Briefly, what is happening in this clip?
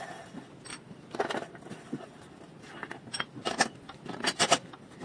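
Hand tools working a bicycle's bottom bracket and crankset: scattered metal clicks and knocks, some in short quick clusters, from a ratchet wrench turning and parts being handled.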